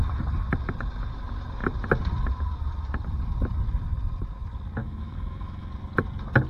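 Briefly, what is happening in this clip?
Scattered knocks and clicks from the dirt bike being handled.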